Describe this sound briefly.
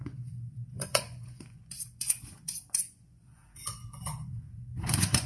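Rustling, light clicks and scrapes as gloved hands handle the baking paper, the cheese and the utensils while topping a pizza.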